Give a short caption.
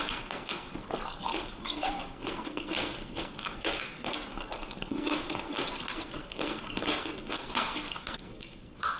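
Close-miked eating of fresh fruit: crisp bites into green grapes and strawberries, with wet, juicy chewing.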